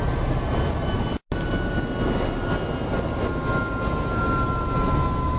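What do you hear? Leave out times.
Helicopter turbine and rotor running, heard inside the cabin after landing: a steady low rumble with whines slowly falling in pitch as the engine winds down.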